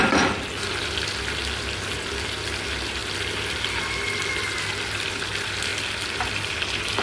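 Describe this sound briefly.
Shrimp sizzling in sauce in a non-stick frying pan, stirred with a wooden spatula.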